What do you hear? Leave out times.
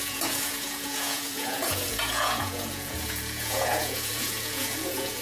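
Steel spoon stirring and scraping wet poha (flattened rice) around a stainless steel pan in uneven strokes, over a sizzle from the hot pan.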